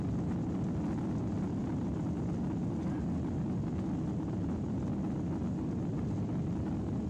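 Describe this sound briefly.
Jet airliner's engines at takeoff thrust heard from inside the passenger cabin: a loud, steady low noise through the takeoff run, liftoff and initial climb.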